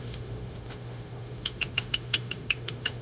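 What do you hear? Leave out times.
Three-and-a-half-week-old pit bull puppies shuffling in a plywood box: a scatter of small clicks and scratches.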